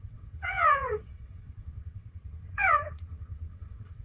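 Cheetah giving two high, mewing calls that fall in pitch: a longer one about half a second in and a shorter one near the three-second mark, over a low steady rumble.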